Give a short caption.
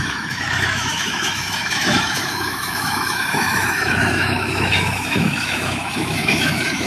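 Massey Ferguson tractor's diesel engine running steadily as it pulls and drives a round straw baler through the field.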